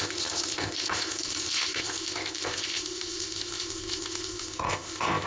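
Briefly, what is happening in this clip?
Minced garlic sizzling and crackling in melted butter in a nonstick frying pan, stirred with a wooden spatula.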